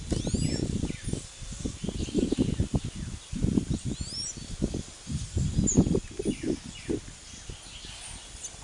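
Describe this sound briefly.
Short, high, rising bird chirps repeat throughout.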